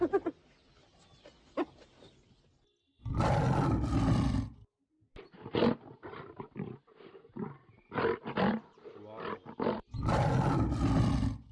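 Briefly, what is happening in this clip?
Lion roaring: several loud, deep roars with a run of short grunts between them. A few faint short calls come first.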